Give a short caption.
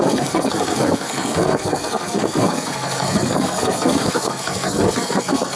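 A pump driving a 10-ton tripod jack runs steadily with a fast, even rattling chatter as the jack's threaded ram extends.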